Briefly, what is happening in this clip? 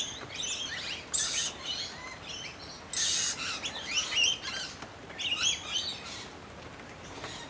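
Rainbow lorikeets chattering in a tree.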